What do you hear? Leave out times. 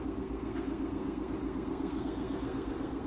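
Steady low vehicle rumble with a fast, even pulsing that holds unchanged.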